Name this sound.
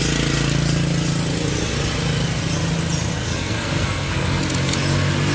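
engine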